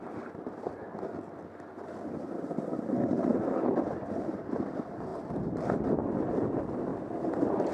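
Snowboard sliding and carving down chopped-up snow: a steady scraping rush that grows louder about two to three seconds in.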